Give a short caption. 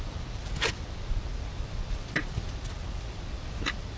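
Small sharp clicks and taps, about six at irregular intervals, from tweezers and a soldering iron tip touching a bare circuit board as tiny surface-mount passives are placed and soldered. A faint low hum runs underneath.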